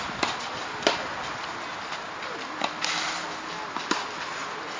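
Tennis balls struck by rackets during a doubles rally: a few sharp pops at irregular intervals, the loudest a little over half a second in.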